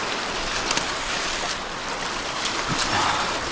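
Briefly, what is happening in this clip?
Sea surf washing over a rock ledge, with wind on the microphone.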